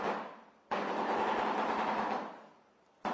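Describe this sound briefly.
Shoebill clattering its bill.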